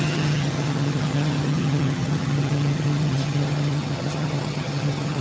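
Steady low mechanical hum over background noise, slowly fading, with a single sharp click near the end.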